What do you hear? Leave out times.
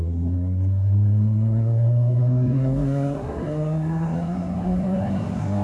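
Honda Mobilio's 1.5-litre four-cylinder engine accelerating hard, heard from inside the cabin.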